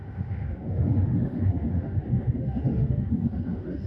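Outdoor city ambience at night: a low, steady rumble of street traffic.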